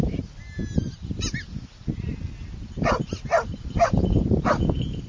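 Springer spaniel barking about four times in quick succession a little past halfway, a search dog's bark indicating the person she has found lying in the grass. Wind rumbles on the microphone.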